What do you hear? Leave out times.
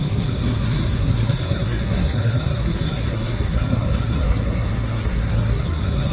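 Schlüter Profi Trac 3500 TVL's turbocharged, intercooled MAN diesel running under load while the tractor pulls a disc harrow.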